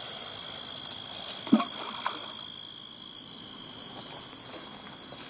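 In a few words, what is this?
insects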